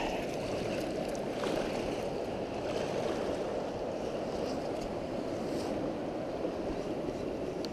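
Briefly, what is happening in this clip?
Steady rush of a fast-flowing river.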